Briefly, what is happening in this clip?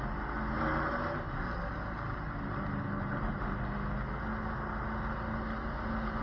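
Stock car engine running hard on an oval, heard from the car's roof, its revs rising and falling through the laps.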